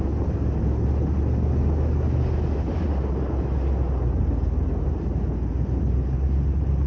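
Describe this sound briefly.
Ford Raptor pickup driving on a dirt trail: a steady low engine and drivetrain rumble.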